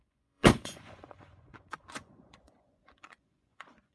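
A single shot from a Savage Axis II bolt-action rifle about a second in, sharp and loud with a short ringing tail, followed by a scatter of lighter clicks and knocks.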